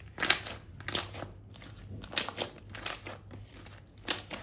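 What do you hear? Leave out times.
Crinkling and crunching from slime-making materials being squeezed and handled.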